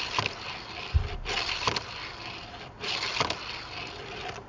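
Hot Wheels Cockney Cab II die-cast toy car rolling and scraping across a wooden tabletop, pushed by hand in three runs, with a few sharp clicks and one low thump about a second in.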